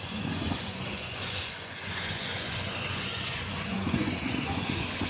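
Samosas deep-frying in hot oil in a kadhai: a steady sizzle of bubbling oil.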